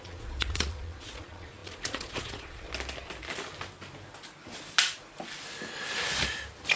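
Plastic fish-transport bags and packing being handled: irregular crinkling, rustling and small knocks.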